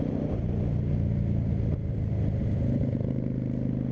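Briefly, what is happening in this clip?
V-twin cruiser motorcycle engine heard from the rider's seat, pulling away from a stop and gaining speed through the gears.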